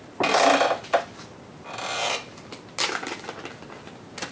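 A small clear plastic bag rustling as it is handled and opened by hand, in three short bursts with a couple of light clicks.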